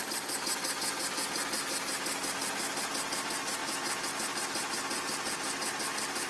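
Homemade single-cylinder steam engine running at a steady speed, its exhaust chuffing in a rapid, even beat with a light mechanical knock from the cylinder and flywheel.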